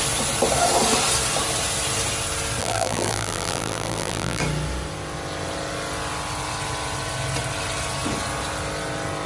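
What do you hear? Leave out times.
Steel spoon stirring chicken masala as it sizzles in a steel kadai.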